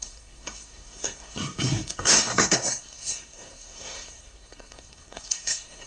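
Metal TV-mount bracket arms being picked up and handled: a cluster of knocks and clatter about two seconds in, and a few lighter clicks near the end.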